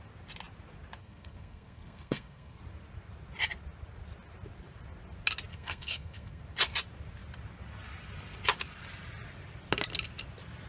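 Sharp metallic clicks and clinks, irregularly spaced and some in quick pairs, from a screwdriver working against a new brake caliper as it is handled. There is a duller knock near the end.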